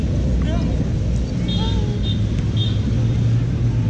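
Outdoor urban ambience with a steady low rumble on the microphone. A few short, high-pitched gliding voice sounds come over it in the first three seconds.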